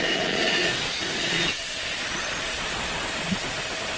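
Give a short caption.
Handheld angle grinder running and grinding the steel of a meat cleaver blank.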